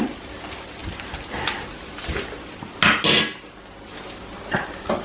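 Metal spoon clinking and scraping against frying pans while ground meat is spooned onto an omelet, in scattered sharp knocks, with a louder double clatter about two and a half seconds in.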